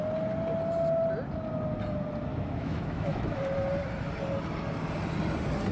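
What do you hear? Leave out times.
A car driving along a road: steady road and engine noise, with a faint held whine that cuts in and out.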